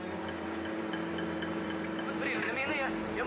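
Steady low machinery hum, with a man's voice speaking briefly from about two seconds in.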